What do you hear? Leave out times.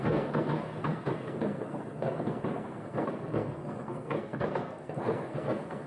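Many consumer fireworks going off at once across a town in a continuous barrage: bangs and crackling packed so densely they run together into a rumble.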